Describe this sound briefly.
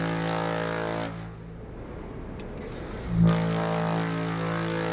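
Queen Mary 2's compressed-air Tyfon ship's whistles being tested.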